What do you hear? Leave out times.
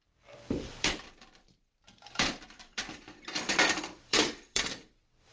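Baseball bat smashing a cheap plastic Soundesign turntable: about seven sharp cracking blows, with plastic breaking and the platter knocked loose and clattering.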